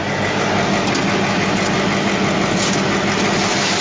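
Commercial convection oven's fan running with a steady hum, the oven door open, with a few light clicks and a rising hiss near the end as a baking tray of macarons is drawn out onto the rack.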